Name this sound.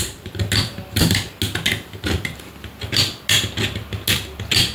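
hand tool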